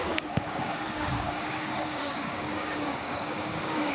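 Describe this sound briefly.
Handheld 1850 W electric wood router running and cutting into a wooden relief panel: a steady high motor whine, its pitch wavering slightly as the bit takes load.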